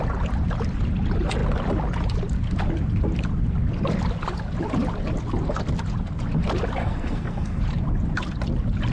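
Choppy sea water slapping and splashing against a small boat's hull at uneven intervals, over a steady low rumble of wind on the microphone.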